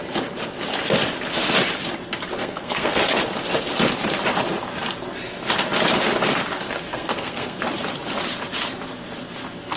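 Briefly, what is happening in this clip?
Nylon tent fabric and its carry bag rustling and crinkling as the tent is stuffed back into the bag, with a few sharper clicks and knocks.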